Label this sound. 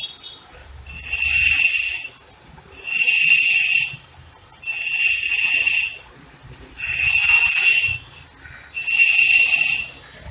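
background noise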